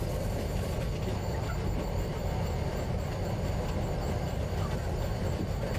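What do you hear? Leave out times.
KTR700-series diesel railcar running along the line: a steady mix of engine drone and wheel-and-rail noise.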